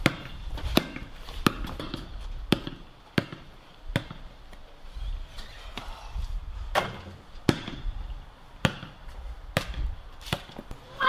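A basketball bouncing on paved concrete as it is dribbled: a string of sharp bounces, roughly one and a half a second, at slightly uneven spacing.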